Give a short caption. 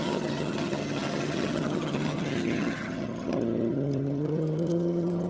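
Mitsubishi Lancer Evolution rally car's turbocharged four-cylinder engine accelerating hard, revving up through the gears in repeated rising sweeps that drop back at each shift.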